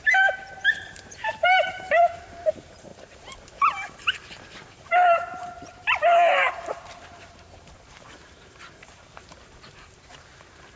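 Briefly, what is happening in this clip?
Rabbit-hunting hounds giving tongue in the brush while running a rabbit.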